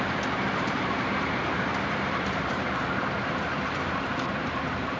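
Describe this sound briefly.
Conrail diesel-electric locomotive running as it moves along the track, pulling a tank car: a steady engine drone mixed with train noise.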